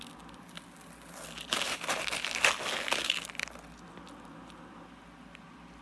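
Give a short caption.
Fingers digging into and squeezing crushed mothball granules and whole mothballs, a grainy crunching crackle.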